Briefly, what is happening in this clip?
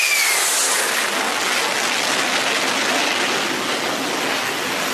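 Aircraft carrier flight-deck noise: aircraft turbine engines running, a steady rumble with high steady whines.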